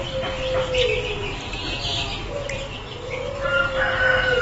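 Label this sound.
bird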